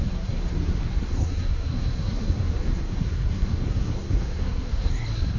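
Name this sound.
bird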